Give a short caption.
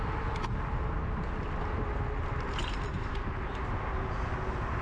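Bicycle riding along a city street, heard from a handlebar-mounted camera: steady wind rush and road rumble, with a faint hum that drifts slowly in pitch. A few sharp rattles stand out along the way.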